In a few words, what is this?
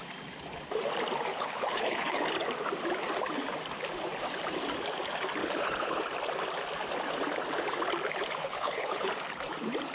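river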